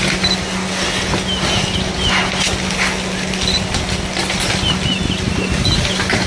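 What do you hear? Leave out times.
An African elephant browsing on a tree: scattered snaps and rustles of twigs and leaves as it pulls at branches.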